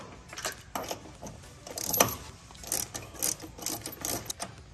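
Hand ratchet with a half-inch deep-well socket clicking in short, irregular runs as it tightens stainless nylock nuts onto the cleat's through-bolts.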